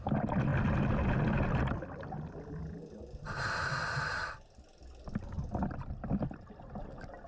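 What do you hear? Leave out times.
A scuba diver breathing through a regulator underwater.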